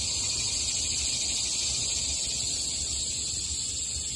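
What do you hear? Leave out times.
Steady high-pitched outdoor insect chorus, unchanging throughout, over a low rumble.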